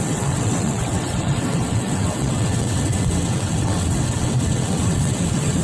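Steady low rumble of outdoor city background noise, with a short chirp near the end.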